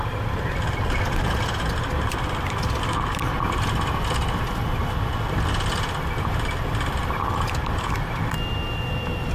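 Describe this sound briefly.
Vehicle driving on a gravel road, heard from inside the cabin: a steady low rumble with scattered knocks and clicks.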